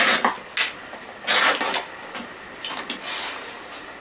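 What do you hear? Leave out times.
Rotary cutter run along an acrylic quilting ruler, slicing through a pieced cotton block on a cutting mat.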